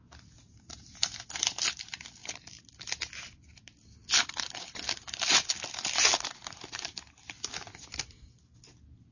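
A foil trading-card pack being torn open and crinkled by hand, a run of crackling tears that is loudest in the middle.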